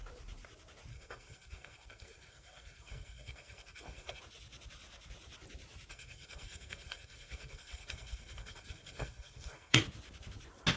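Rolling pin rolling soft dough out on a floured wooden board: faint scraping and rubbing with small ticks, and two sharper knocks of the pin on the board near the end.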